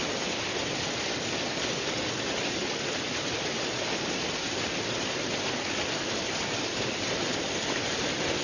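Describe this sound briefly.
Flowing water rushing steadily, with no change in level and no other sounds standing out.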